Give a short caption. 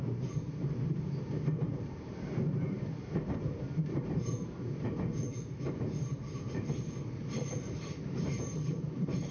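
Nagano Electric Railway's Yukemuri limited express electric train running, heard from on board: a steady rumble of wheels on rail with occasional clicks over the rail joints.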